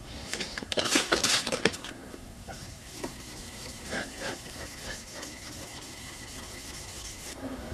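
A steel plane blade being rubbed flat-side down back and forth on a wet 1000-grit water stone to flatten its back: soft, gritty scraping strokes, plainest in the first two seconds, then fainter and more spaced out.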